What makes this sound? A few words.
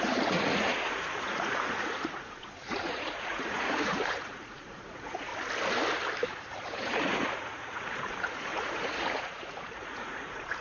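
sea waves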